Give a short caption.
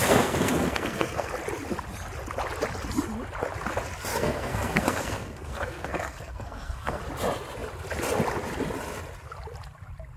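Pond water splashing hard and irregularly as a wader thrashes the surface with his hands, in many short strokes.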